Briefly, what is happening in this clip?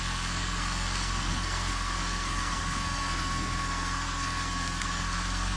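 An engine running steadily with a low drone.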